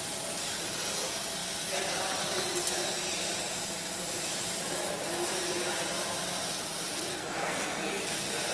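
Steady hiss with a faint hum from a 50 W fiber laser marking machine engraving a silver sheet. Faint voices talk in the background through the middle of it.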